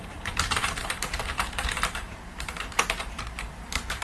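Typing on a computer keyboard: quick, uneven runs of keystroke clicks with a short pause about halfway through.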